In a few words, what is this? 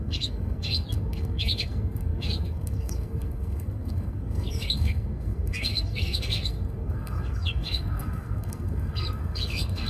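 sparrow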